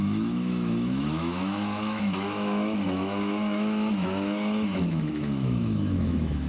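Modified off-road trial 4x4's engine revving hard as it claws up a muddy slope. The revs climb over the first couple of seconds, hold high with short dips, then fall away about five seconds in as the vehicle crests the bank.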